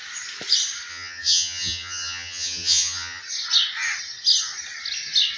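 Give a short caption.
Many birds calling at once.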